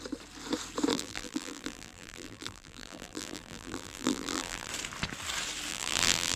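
A thin plastic carrier bag rustling and crinkling in the hands as litter is picked out of dry leaves and grass, with scattered crackles of the dry litter and a few sharp clicks, the loudest right at the start. A longer, louder crinkle comes about six seconds in.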